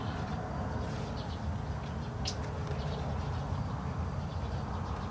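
Outdoor field ambience: a steady low rumble of wind and handling on a phone microphone, with a few faint short high chirps and one sharp click about two seconds in.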